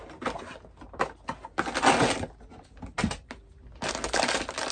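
Cardboard biscuit box being torn open and its foil-wrapped pack handled: scattered rustles and tearing, then dense crinkling of the foil wrapper from about four seconds in.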